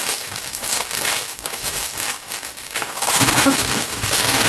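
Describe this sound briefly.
Clear plastic wrapping crinkling as hands handle a magazine in its sleeve and pull it out.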